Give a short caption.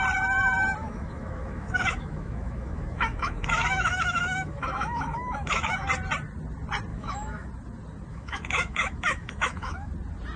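Crow cawing.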